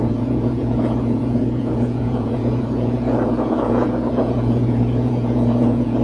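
WEN 4208 8-inch bench drill press running steadily, its 1/3 hp induction motor humming with a low, even drone. Vibration from the running machine is carried into the wooden workbench beneath it and adds to the noise, which the owner puts down to the light base sitting straight on the bench without a rubber mat.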